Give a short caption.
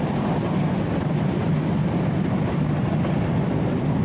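Freight train of bulk powder tank wagons passing close by.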